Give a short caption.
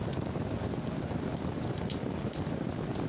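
Heavy rain falling steadily, with a dense patter of individual drops striking a surface close by.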